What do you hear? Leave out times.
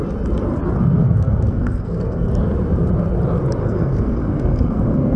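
Continuous low rumble of submarine-launched cruise missiles' rocket motors as missiles break the sea surface and climb away one after another, swelling and easing.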